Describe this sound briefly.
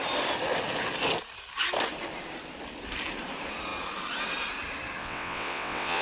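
Traxxas Maxx V2 RC monster truck, its brushless motor driven by a 6S VXL ESC on a 4S battery, running on dirt and gravel: motor and gear whine rising and falling in pitch as it speeds up and slows, over tyre and gravel noise, with a few sharp knocks.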